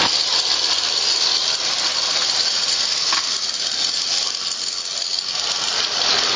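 O scale two-rail model train running close by: a steady mechanical whir and clatter of its motor, gears and wheels on the track.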